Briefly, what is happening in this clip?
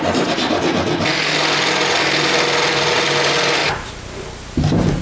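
Hand rasp filing the edge of a cut-out in a plywood board in quick rhythmic strokes.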